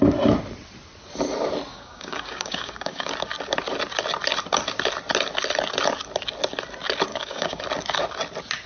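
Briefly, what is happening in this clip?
Plastic spoon stirring and scraping in a plastic tub of slime as Tide laundry detergent activator is worked in, with many small clicks and scrapes.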